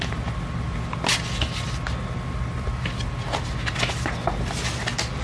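Paper leaflets and cardstock cards being handled and flicked through by hand: scattered short rustles and crisp snaps, one about a second in and several more close together near the end, over a steady low hum.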